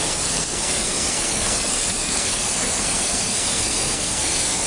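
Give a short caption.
Waterfall and river water rushing steadily: a loud, even hiss with no breaks.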